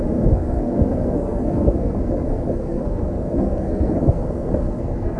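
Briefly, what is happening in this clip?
Muffled underwater rumble and water noise picked up by a GoPro in its waterproof housing submerged in a marine aquarium tank.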